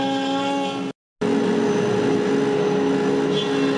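DWC5100 CNC router running, its spindle giving a steady whine of several tones as it cuts a wood sheet. The sound drops out for a moment about a second in, then the machine runs on with a different single steady hum.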